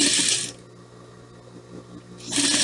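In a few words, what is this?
sewing machine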